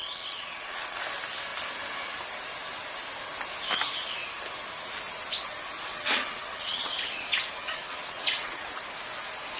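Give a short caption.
A steady, high-pitched drone of insects, unbroken throughout.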